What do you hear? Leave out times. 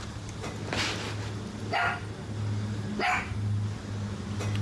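Dog barking: four short single barks.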